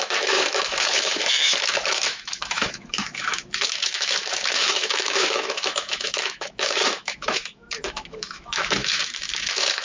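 Cellophane wrappers of Panini Prizm cello card packs crinkling and tearing as the packs are handled and opened by hand, in irregular bursts with a few short pauses.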